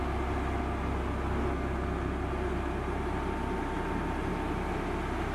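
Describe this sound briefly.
Diesel engine of a LiuGong 6122E single-drum road roller running steadily: a constant low engine drone that does not change in pace.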